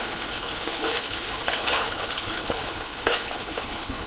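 Chopped ginger and green chillies going into hot coconut oil in an iron kadai, frying with a steady sizzle and scattered crackles among the tempering of mustard seeds, dried red chillies and curry leaves, while a spoon scrapes them off a cutting board and stirs.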